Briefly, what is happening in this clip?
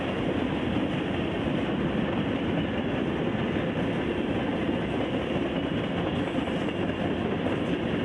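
CSX manifest freight train's covered hopper cars rolling past, a steady heavy noise of steel wheels on rail.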